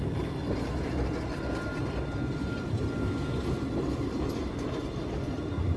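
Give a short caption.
Tram running on its rails with a steady rumble.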